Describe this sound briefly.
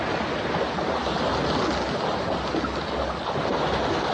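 Seawater splashing and churning as swimmers thrash in the water, over a steady wash of open sea.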